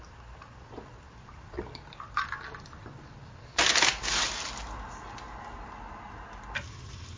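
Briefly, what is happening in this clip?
Food frying in a hot multi-section frying pan, among it a tteokgalbi patty and English muffins.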